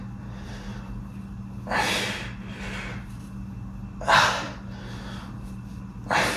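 A man breathing out hard with each rep while pressing heavy dumbbells from the floor: four short, forceful exhalations about two seconds apart.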